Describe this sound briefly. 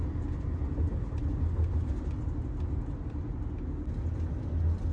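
Steady road and engine noise inside the cabin of a moving Chevrolet: a low rumble with a faint steady hum above it.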